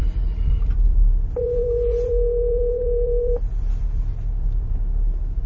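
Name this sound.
phone ringback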